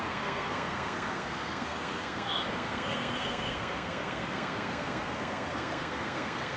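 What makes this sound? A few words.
siren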